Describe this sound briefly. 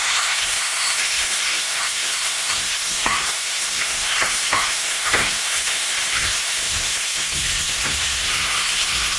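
Crucian carp frying in oil in a frying pan.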